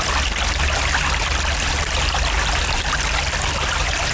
Saint-Aubin-lès-Elbeuf, France - Small river
A small river without name, near the city of Elbeuf.
19 September 2016, 11:45